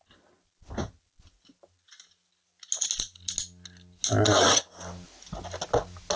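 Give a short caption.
Shrink-wrapped cardboard blaster boxes being picked up, shuffled and set down on a granite countertop: a series of rustles, plastic crinkles and sharp knocks, with a low hum under the louder handling noises.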